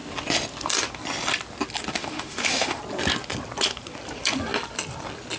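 Close-miked eating sounds: irregular sharp crunches, clicks and mouth smacks from chewing and pulling apart crispy pata, deep-fried pork knuckle.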